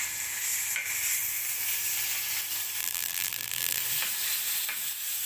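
Minced chicken sizzling in hot oil in a frying pan: a loud, steady sizzle that starts suddenly as the meat hits the oil, with a few light clicks.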